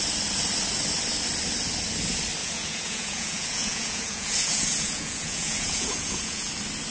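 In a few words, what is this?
bicycle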